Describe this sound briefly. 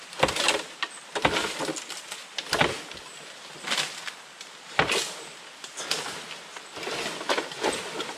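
Irregular sharp wooden knocks and cracks of bamboo being cut and handled, a dozen or so spread unevenly through the stretch.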